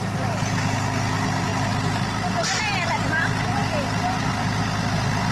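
Diesel engines of a Komatsu PC78UU mini excavator and an Isuzu dump truck running steadily with a low hum during loading, with one sharp knock about two and a half seconds in.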